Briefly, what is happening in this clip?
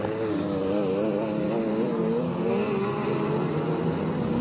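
Several wingless sprint cars racing on a dirt oval, their engine notes overlapping and rising and falling in pitch as the drivers lift and get back on the throttle through the turns.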